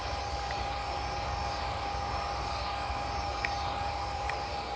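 Outdoor field ambience: a steady low rumble under faint insect chirping, with a thin steady tone and a few faint ticks.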